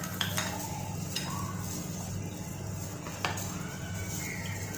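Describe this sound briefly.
A utensil beating a mixture in a bowl, clinking against the side a few times.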